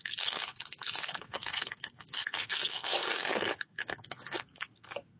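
Foil wrapper of a trading-card pack crinkling and tearing as it is pulled open by hand, dense for about four seconds, then a few lighter crinkles and clicks as the cards come out.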